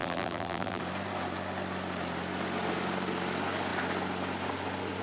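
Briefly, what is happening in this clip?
Off-road 4x4's engine running at low revs as it crawls up a muddy gully.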